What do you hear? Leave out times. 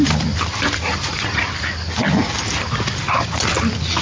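Two dogs play-wrestling, with short growls and scuffling noises coming in scattered bursts.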